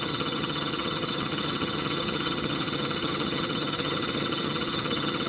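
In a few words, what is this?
test bench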